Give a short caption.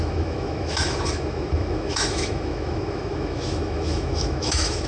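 Kitchen knife cutting a cucumber: irregular crisp cuts, with a few louder knocks of the blade on the board, over a steady background hum.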